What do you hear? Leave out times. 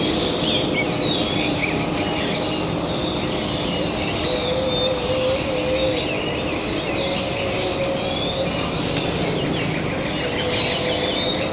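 Many wild birds chirping and trilling together in a dense chorus, over a steady low drone.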